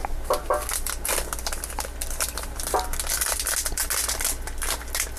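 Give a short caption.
Plastic wrapper of a Topps Gallery baseball card pack crinkling and tearing as it is opened by hand, a run of irregular small crackles.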